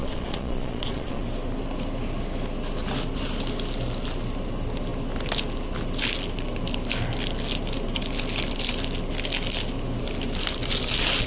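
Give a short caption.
Tool packaging being opened by hand: a cardboard box and clear plastic sleeve crinkling and rustling in scattered short crackles.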